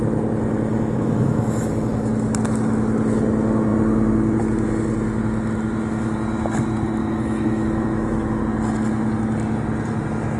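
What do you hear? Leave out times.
Steady drone of an engine or motor, a constant hum with several held tones that drift slightly.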